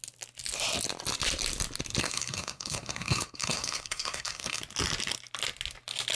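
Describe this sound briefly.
Plastic shrink wrap crinkling and tearing as it is picked and pulled off a new 3x3 speed cube, in irregular crackles.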